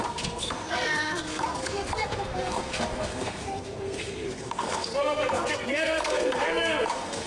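A big rubber handball is struck by hand and slapped off concrete walls and floor during a fast rally, a run of sharp smacks and sneaker scuffs. Players shout briefly about half a second in, and again from about four and a half to six and a half seconds in.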